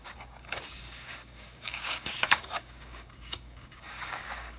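The page of a picture book being turned by hand: paper rustling and swishing in several short strokes, loudest about two seconds in.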